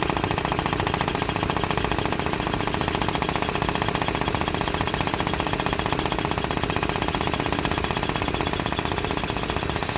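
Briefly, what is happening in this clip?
Zhengzhou Zhengyang CTQ-D100YA2 crawler rock drilling rig hammer-drilling a blast hole in rock.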